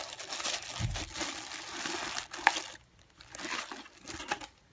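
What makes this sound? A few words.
plastic wrap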